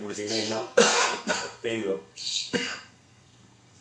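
A man's voice in short bursts, broken by two or three sharp coughs or throat-clearings from about a second in.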